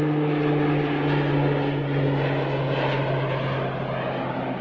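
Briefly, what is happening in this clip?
Propeller airplane flying past.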